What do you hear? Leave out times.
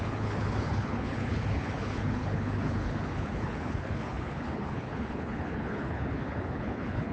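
Siemens Vectron electric locomotive running away along the track, a steady low hum with wheel-on-rail rumble.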